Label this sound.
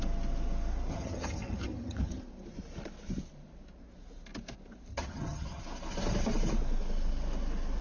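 diesel engine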